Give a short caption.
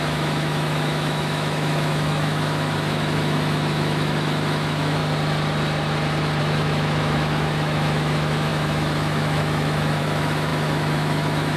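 Wood-Mizer LT40 hydraulic band sawmill running steadily, its band blade sawing a board off a green pine cant.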